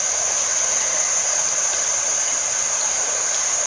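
Steady, high-pitched drone of an insect chorus in tropical forest.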